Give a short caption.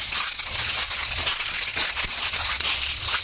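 Footsteps crunching and crackling through dry fallen leaves, with a steady high-pitched drone of night insects behind.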